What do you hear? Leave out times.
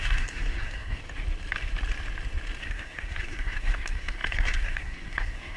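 Mountain bike riding fast down a rough dirt track: tyre noise and the bike rattling, with frequent sharp knocks over bumps and a steady low rumble.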